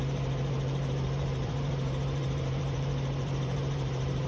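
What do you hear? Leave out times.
Helicopter in flight, heard from on board: a loud, steady engine and rotor drone with a strong low hum that does not change.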